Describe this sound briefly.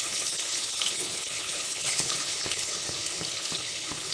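Sliced onions sizzling in hot oil with green chillies.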